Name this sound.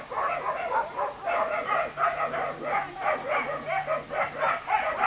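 dog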